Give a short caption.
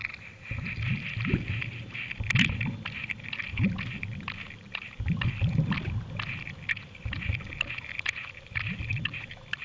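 Muffled water noise through a camera's waterproof housing as it is drawn through the sea.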